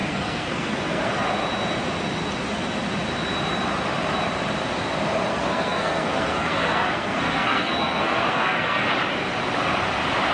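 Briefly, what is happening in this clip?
Boeing 737-600 airliner's CFM56-7B jet engines running as it touches down and rolls out along the runway.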